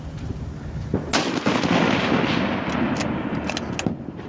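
A rifle shot fired from the prone position, a sharp crack about one and a half seconds in followed by a long echo rolling away across the range. A second sharp crack comes near the end.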